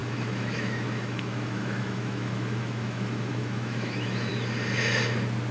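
Steady low electrical hum with faint overtones, with a soft breath through the nose near the end.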